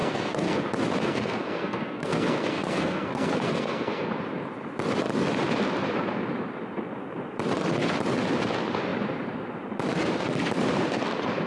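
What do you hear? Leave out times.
Two Hoops Pyrotechnik "Leos Beautiful Night" category F3 firework batteries fired side by side, launching shots that rise with gold tails.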